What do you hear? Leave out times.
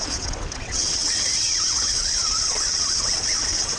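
Spinning reel's drag buzzing as a hooked false albacore runs and strips line, in long runs broken by short pauses.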